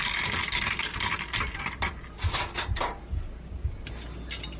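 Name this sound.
ice in glass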